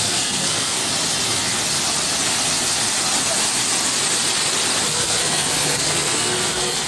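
A Tata truck's wheels churning through deep floodwater: a steady rush of splashing water, a little louder about four and a half seconds in as the truck passes close.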